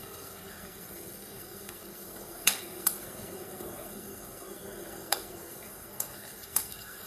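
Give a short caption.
A metal spoon scraping and clicking against a steel frying pan as sweet potato slices shallow-frying in ghee are pushed around, about ten sharp taps spread through.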